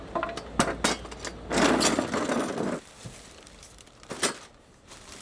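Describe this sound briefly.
Kitchen work: scattered knocks and clatter of utensils and containers.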